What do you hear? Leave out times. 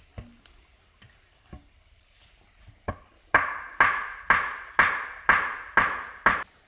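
Wood being chopped.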